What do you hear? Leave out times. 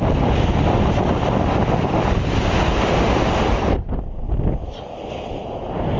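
Strong wind noise buffeting the camera microphone from the airflow of fast acrobatic paraglider flight.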